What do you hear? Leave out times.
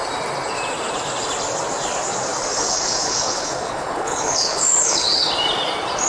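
Outdoor ambience.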